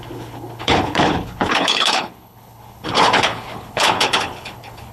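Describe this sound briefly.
Handling noise of a two-burner camp stove on a truck-bed slide-out drawer.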